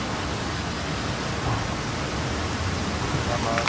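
Steady, even outdoor hiss of course ambience picked up by a greenside microphone, with no distinct putter strike or other event standing out.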